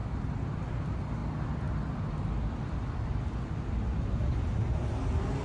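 Steady low rumble of road traffic, getting slightly louder near the end.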